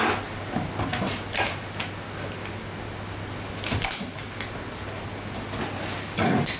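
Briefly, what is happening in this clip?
Irregular clicks and light taps of a Border Collie puppy's paws and claws on a wooden floor and on a plate it steps on.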